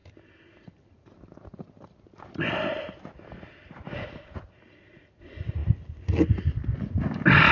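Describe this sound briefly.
A person coughing and sniffing in a few short, separate bursts.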